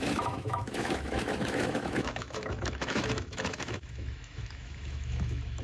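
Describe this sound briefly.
Raw potato sticks dropped into hot oil in a small square frying pan, sizzling and crackling.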